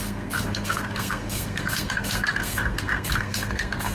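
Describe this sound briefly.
Aerosol spray paint can hissing in many short spurts.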